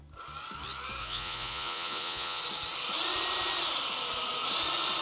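Cordless drill/driver driving a GRK R4 self-countersinking screw into black ash hardwood, without a pilot hole. The motor runs with a steady whine that grows louder as the screw bites in, steps up in pitch about two and a half seconds in, and stops abruptly at the end.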